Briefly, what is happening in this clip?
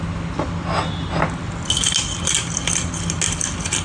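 Hand-twisted pepper grinder clicking in quick runs.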